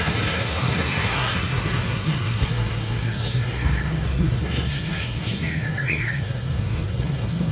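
Steady low rumble of outdoor background noise, with a few short, high, wavering chirps about four and a half to six and a half seconds in.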